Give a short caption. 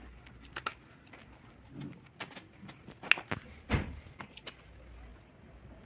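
Parts of a car starter motor being handled and fitted back together by hand: scattered metal clicks and knocks.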